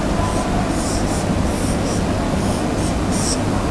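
Marker pen drawing lines on a board: about six short, faint strokes, each a brief hiss.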